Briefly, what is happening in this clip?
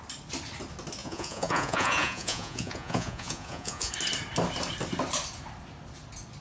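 Toy poodle moving about on a hard wood-look floor, its claws clicking irregularly, with scattered sharper knocks.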